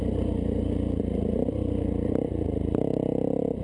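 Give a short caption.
1998 Yamaha YZ400F's four-stroke single-cylinder engine under way, its pitch rising and falling continually as the throttle is opened and closed, heard muffled from a helmet-mounted camera.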